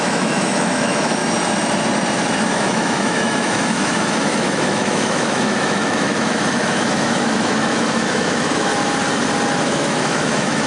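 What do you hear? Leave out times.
Diesel locomotive in Virgin livery running through the station at close range: a steady loud rush of engine and wheels on rail.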